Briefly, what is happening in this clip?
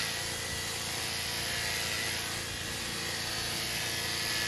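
Corded electric horse clippers running with a steady hum as the blades cut through a horse's coat.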